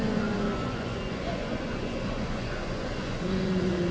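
Steady rumble of restaurant background noise. A person hums a drawn-out, slightly falling 'hmm' while thinking, once around the start and again near the end.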